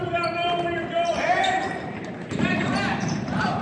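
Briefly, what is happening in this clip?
Basketball bouncing on a hardwood gym floor, with repeated thuds, amid shouting voices of players and spectators echoing in a large gym.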